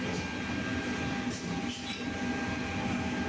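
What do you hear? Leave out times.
Varolmak VB-8 edge banding machine running: a loud, steady mechanical whir from its motors, with a few constant whining tones on top.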